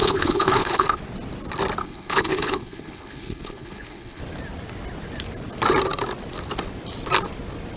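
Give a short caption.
Black stork handling sticks on its nest.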